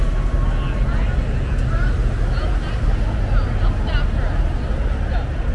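Busy city street: a steady low rumble of car traffic passing close by, with scattered voices of people talking on the sidewalk.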